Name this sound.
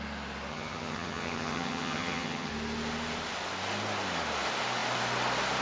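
jeep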